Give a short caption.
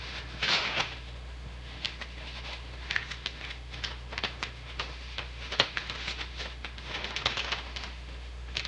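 Paper and envelopes being handled at a desk.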